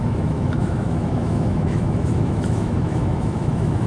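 Steady low outdoor rumble with no voices, with a few faint clicks scattered through it.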